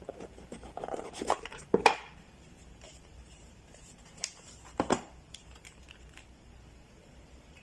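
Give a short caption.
Cardboard boxes and packaging handled and opened by hand.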